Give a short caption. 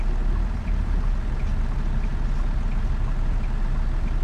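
Semi truck's engine running steadily on the move, a low continuous drone, with faint, evenly spaced ticking above it.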